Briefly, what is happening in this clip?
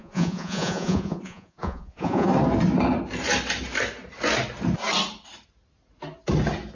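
Cardboard packaging rustling and scraping as nested terracotta flower pots are worked out of their box, with a few sharp knocks of the pots and box on the counter.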